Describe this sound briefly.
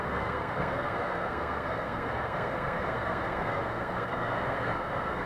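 Motorcycle engine running and wind rushing past the microphone while riding at a steady road speed.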